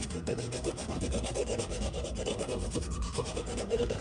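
An extra soft pastel stick scribbled back and forth on gray mixed media paper: faint, quick, repeated scratchy strokes.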